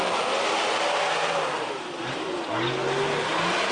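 Off-road 4x4's engine revving hard under load as it claws through mud, the revs rising and falling. The revs drop back about two seconds in, then climb again just before three seconds.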